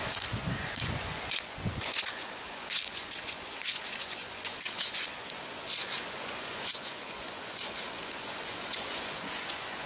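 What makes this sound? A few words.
knife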